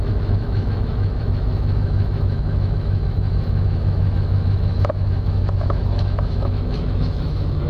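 A ship's engines running with a steady low drone while the vessel is under way. A sharp click comes about halfway through, followed by a few fainter ones.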